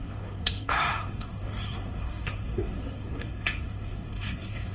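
Mouth sounds of biting into and chewing a geoduck's siphon: a string of short wet clicks and smacks, the sharpest about half a second in.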